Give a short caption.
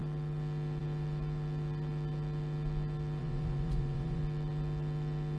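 A pack of BMW racing cars running at high revs as they pass on the track.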